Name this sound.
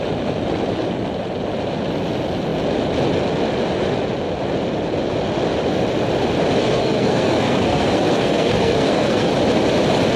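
wind noise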